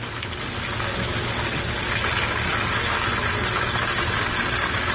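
Porgies frying in hot oil: a steady sizzle that grows a little louder over the first couple of seconds, with one small click about half a second in.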